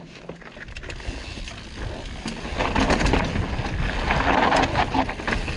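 Mountain bike rolling down a dirt trail: tyres on loose dirt, with clicks and rattles from the bike over bumps and a rushing noise, getting louder about halfway through as it picks up speed.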